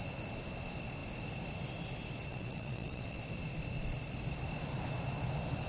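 Crickets trilling: one steady, unbroken high-pitched trill over a low background rumble.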